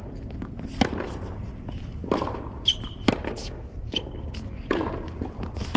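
Tennis ball struck back and forth with rackets in a rally on a hard court: a sharp pock about once every second, with two short high shoe squeaks in the middle.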